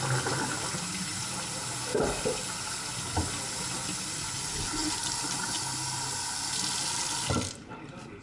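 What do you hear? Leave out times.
Kitchen faucet running steadily into a sink while a plastic blender jar is rinsed under the stream, with a few knocks along the way.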